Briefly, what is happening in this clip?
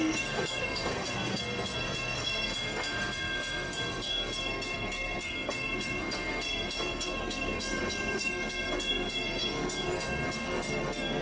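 Colebrookdale Railroad passenger train rolling along the track: steady wheel-on-rail noise with clickety-clack, and thin high squealing tones that come and go.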